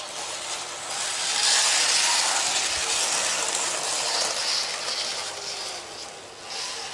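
Tri-ang Hornby Blue Pullman model train running on old sectional track, with the whirr of its small electric motor and the rattle of its wheels on the rails. The noise swells as the train passes close by, about a second in, stays up for several seconds and dips near the end.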